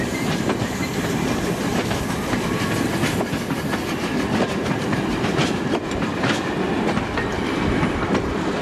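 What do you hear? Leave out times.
Steam tank locomotive pulling away with its train: exhaust chuffs start slow and quicken steadily.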